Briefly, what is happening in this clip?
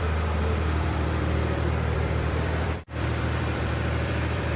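Engine running steadily at idle, a low even hum.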